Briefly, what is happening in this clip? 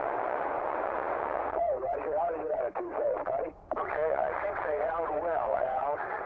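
Air-to-ground radio link from a Mercury spacecraft: a hissing, narrow-band channel with faint, garbled voices breaking through the static. A steady tone comes and goes.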